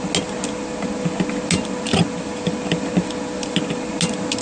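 Flush wire cutters snipping the component leads off the back of a circuit board: three sharp snips, a second or two apart, with lighter ticks of the tool and board being handled in between.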